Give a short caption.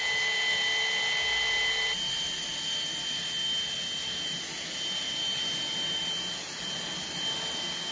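Midea VSB16B cordless stick vacuum cleaner running: a steady high motor whine over the rush of air.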